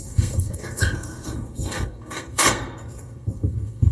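Stainless steel Stanley Boil + Brew pot set down on a gas grill's burner grate with one sharp metal clank about two and a half seconds in, after footsteps and a few light handling knocks.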